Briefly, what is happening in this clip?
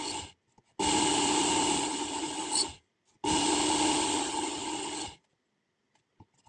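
Work Sharp Ken Onion Edition electric belt sharpener running, its abrasive belt grinding a folding knife's blade: a steady motor whine over a rasping grind.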